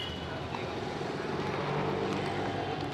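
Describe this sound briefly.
Steady street traffic noise, with short high-pitched tones sounding several times.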